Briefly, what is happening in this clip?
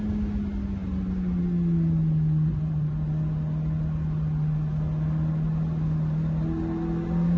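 Car engine heard from inside the cabin at track speed, over steady wind and road noise.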